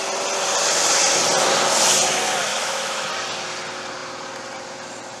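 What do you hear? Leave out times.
A vehicle going by.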